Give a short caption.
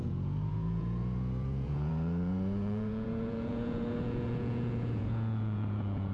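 Yamaha MT-09's three-cylinder engine pulling away and accelerating along the road.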